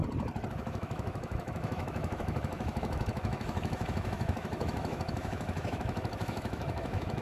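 Small fishing boat's engine running steadily with a rapid, even chug. Near the end it drops out for an instant and comes back louder.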